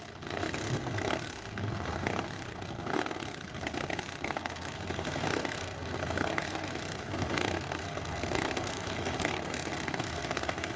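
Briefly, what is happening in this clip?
Small mini bike engines running steadily at the drag strip start line, with a few brief revs and dips in the engine note.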